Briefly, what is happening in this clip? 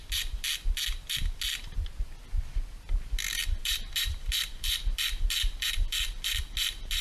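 Hand ratchet wrench clicking as bolts are run out of the engine. The clicks come in runs with pauses between, the later runs faster.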